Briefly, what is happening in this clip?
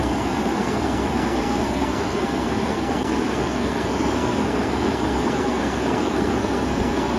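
Swollen, muddy river rushing past its bank: steady rushing water.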